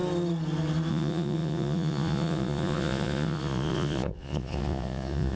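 Quadcopter drone's motors and propellers humming at a steady, slightly wavering pitch while it sits on the ground. About two-thirds in the hum cuts off abruptly with a click as the motors are shut down, and a falling whine follows as the propellers spin down, leaving a lower rumble.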